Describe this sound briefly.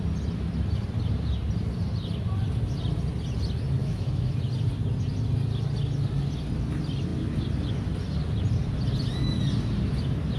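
Small birds chirping in the trees.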